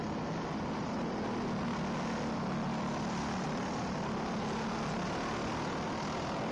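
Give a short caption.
Several small dirt-oval champ kart engines racing together, loud and continuous, their pitches rising and falling as the karts accelerate, lift for the turns and pass.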